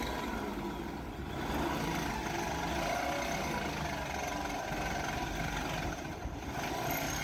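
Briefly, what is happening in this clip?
Corded electric hand drill boring into painted steel, the motor running under load with a steady high whine.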